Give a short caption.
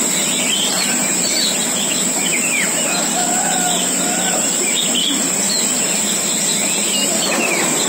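Birds chirping and calling sporadically, with some lower fowl-like calls, over a steady high-pitched insect whine.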